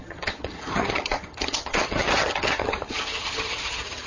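A sesame-seed package crinkling as it is handled and opened, several rustling strokes over the first three seconds. It then goes quieter as the sesame seeds are poured into a stainless mixing bowl.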